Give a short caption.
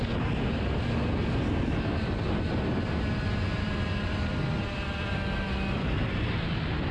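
An engine running throughout, its pitch slowly sinking and rising as its speed changes, over a steady rushing noise.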